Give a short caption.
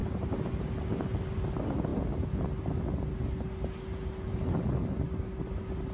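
Wind buffeting the microphone on the open deck of a boat at sea, over the steady drone of the vessel's engine with one constant hum, in gusts that flare up now and then.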